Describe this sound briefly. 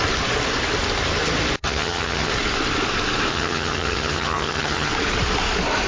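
Steady trickle of running water, with a few faint clicks.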